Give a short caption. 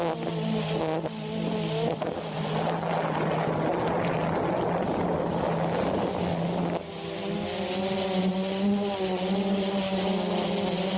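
Blade 350 QX quadcopter's four brushless motors and propellers humming steadily, heard up close from a phone mounted on the drone in flight. The pitch steps up and down slightly now and then as the motors adjust, with wind buffeting the microphone at times.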